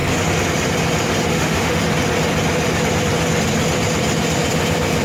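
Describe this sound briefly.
Stationary engine driving a homemade band sawmill, running steadily.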